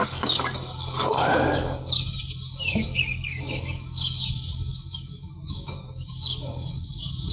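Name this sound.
birds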